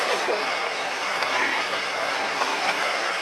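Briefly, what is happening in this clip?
Steady wash of sea surf against the shore rocks, an even rushing that swells a little now and then.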